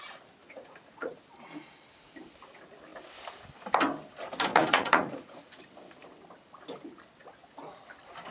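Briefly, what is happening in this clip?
Small open boat rocking on choppy sea, water slapping and sloshing against the hull.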